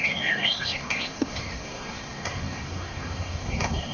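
Birds calling: a flurry of short, high chirps in the first second and a half, then a few scattered notes over faint outdoor background noise.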